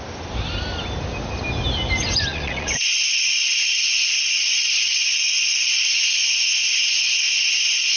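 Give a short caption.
Small songbirds chirping in rapid high trills.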